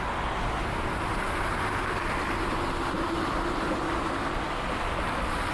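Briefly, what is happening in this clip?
City road traffic: a steady wash of tyre and engine noise, with several cars passing one after another, each swelling and fading as it goes by.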